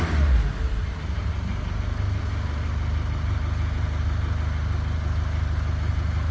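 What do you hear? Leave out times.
Mercedes-Benz OM611 2.2-litre four-cylinder common-rail diesel (CDI) running.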